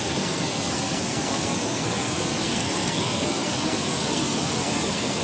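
Water rushing out of a dam spillway and churning below it: a steady, even roar of noise with no breaks.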